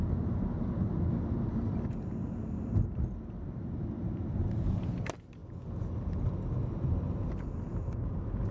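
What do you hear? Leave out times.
Steady road rumble and engine noise of a moving car, heard from inside the car.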